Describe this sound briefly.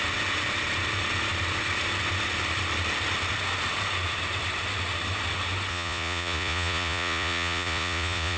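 Go-kart engine running as the kart is driven around the track, picked up by a kart-mounted onboard camera along with steady noise from driving.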